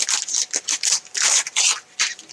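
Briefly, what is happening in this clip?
A homemade glitter sheet of dried Mod Podge and glitter crinkling and crackling as it is handled, in quick irregular crackles.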